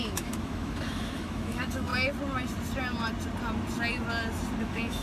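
Voices talking over a steady low rumble, with one loud, high-pitched call just after the start.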